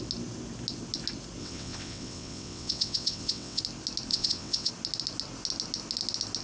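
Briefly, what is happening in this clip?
A cicada calling from a tree trunk.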